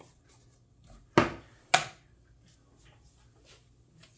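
Two sharp knocks about half a second apart, hard parts being handled and set against the workbench, with faint handling noise around them.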